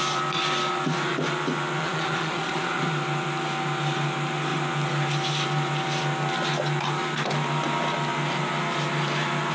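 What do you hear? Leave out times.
A steady machine hum of a few fixed tones, with a handful of short light knocks and taps scattered through it.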